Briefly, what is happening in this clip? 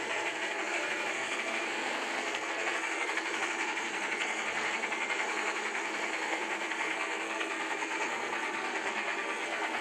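Consul CWG11 top-loading washing machine spinning its tub at speed in a suspension test, motor and drum running with a steady mechanical hum and rattle.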